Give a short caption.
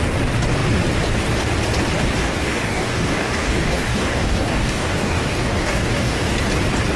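Heavy rain falling steadily.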